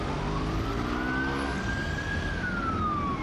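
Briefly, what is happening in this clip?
Emergency-vehicle sirens.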